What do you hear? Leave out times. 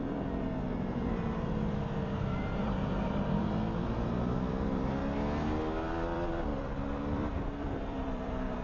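KTM 390 motorcycle's single-cylinder engine running under way.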